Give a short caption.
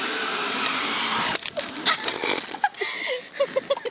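Zip-line pulley running along a steel cable: a steady whirring hum that grows louder as the rider approaches.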